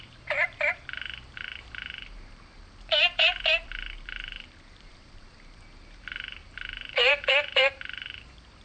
Green House Hostel, Puli Township - Ecological pool
Ecological pool, Frog chirping